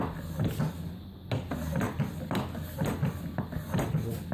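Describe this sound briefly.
Hand-cranked Loretto/Mason recorder windway cutter being worked, its cutter cutting the windway into the recorder head.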